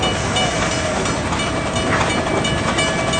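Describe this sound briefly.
Open-sided passenger rail car running along its track.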